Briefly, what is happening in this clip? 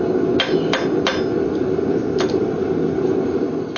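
Ball-peen hammer striking hot steel held in tongs on a blacksmith's anvil, forging a hook knife blade.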